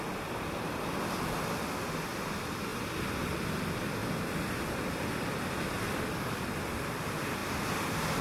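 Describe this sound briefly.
Ocean surf.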